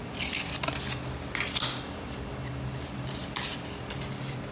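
Small, playing-card-stock tarot cards being handled: a few light clicks and taps as a card is laid on the pile on a wooden table and the next one is drawn, the sharpest about one and a half seconds in. A faint steady low hum lies underneath.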